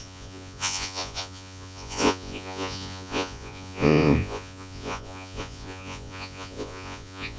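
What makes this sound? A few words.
chewing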